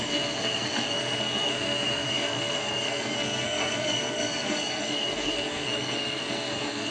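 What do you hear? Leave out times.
Ultrasonic vinyl record cleaning machine running, with a steady mechanical hum and a constant high-pitched whine as the record turns slowly through the bath.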